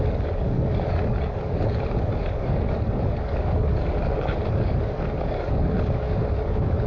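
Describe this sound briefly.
Wind buffeting the microphone of a handlebar-mounted camera on a bicycle riding along a tarmac road, in uneven low gusts, with a steady hum underneath.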